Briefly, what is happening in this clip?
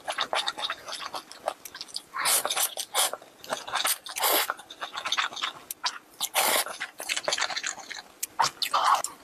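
Close-miked eating sounds: noodles slurped and chewed, a drink sipped through a straw, and bites into crispy sauced Korean fried chicken, with irregular wet chewing and crunching.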